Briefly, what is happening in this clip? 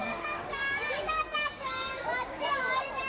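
Young children talking and calling out in high voices, one over another.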